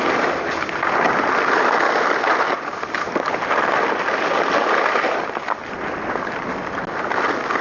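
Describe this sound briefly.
Skis carving and scraping over groomed snow, with wind on the microphone.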